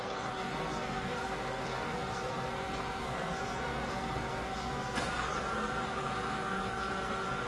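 Nomura NN32YB2 CNC Swiss-type lathe running: a steady machine hum with a constant whine. A single sharp click comes about four and a half seconds in, after which a higher steady tone joins.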